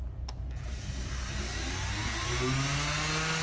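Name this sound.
power tool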